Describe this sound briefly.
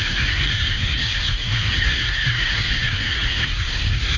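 Touring motorcycle cruising at steady road speed: a constant low engine drone under heavy wind rush on the camera microphone.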